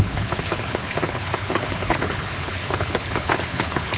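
Battered bananas deep-frying in a large wok of hot oil: a dense, steady crackling sizzle, mixed with rain falling on the street. There is a dull knock just at the start.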